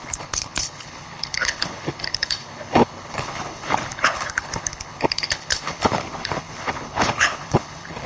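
Metal hand tools clicking and clinking as a wrench with an extension works on the diesel engine's fuel injectors and glow plugs: irregular sharp clicks, loudest about half a second in.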